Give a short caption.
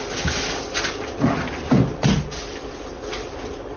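Cats scratching and clambering on a scratching house.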